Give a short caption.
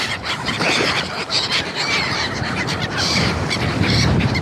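A flock of gulls calling, many overlapping harsh calls.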